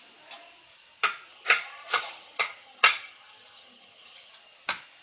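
A series of sharp clicks from hands working at a small tree: five about half a second apart starting about a second in, then two more near the end.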